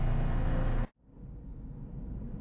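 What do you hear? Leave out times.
TTC T1 subway trains in an underground station.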